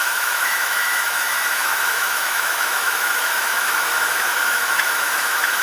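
Steady hiss with a constant high-pitched whine from a car dashcam's own recording, over faint car noise inside the cabin.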